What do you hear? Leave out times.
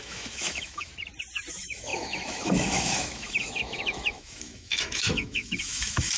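Chickens clucking near the coops, with straw rustling and a few knocks.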